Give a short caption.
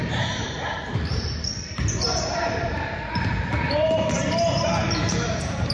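A basketball being dribbled and bouncing on a hardwood gym floor, with indistinct voices and shouts from players and spectators echoing through a large gym.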